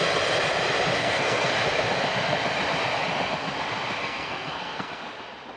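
Two-car KiHa 47-series diesel railcar train running past on the rails, its rumble fading steadily as it pulls away.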